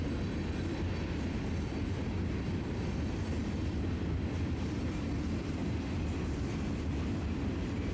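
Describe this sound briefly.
Freight cars rolling past close by: a steady rumble and clatter of steel wheels on the rails, unbroken as tank cars, a covered hopper and boxcars go by.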